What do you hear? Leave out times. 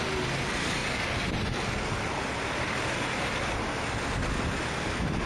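Steady rushing street noise of traffic, with wind buffeting the microphone.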